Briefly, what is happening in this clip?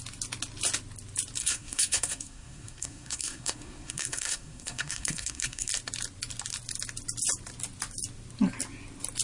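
Sticky adhesive tape being peeled and handled.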